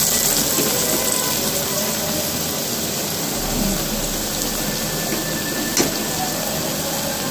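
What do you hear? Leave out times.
Batter-coated potato chops deep-frying in hot oil, a steady sizzling hiss.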